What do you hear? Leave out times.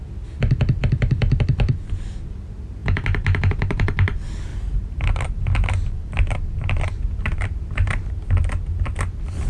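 Fast typing on a GMK67 mechanical keyboard fitted with Gateron G Pro 2.0 Yellow linear switches, PBT XDA keycaps and a foam-filled, tape-modded case.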